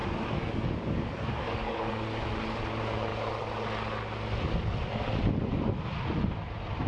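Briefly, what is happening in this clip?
Medical helicopter running with its rotor turning: a steady turbine and rotor drone.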